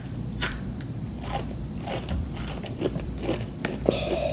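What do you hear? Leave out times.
A spicy Doritos tortilla chip being bitten and chewed.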